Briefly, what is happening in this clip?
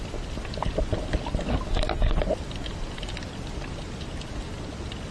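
Underwater ambience picked up by a submerged camera in shallow sea water: a low muffled rumble with scattered faint clicks.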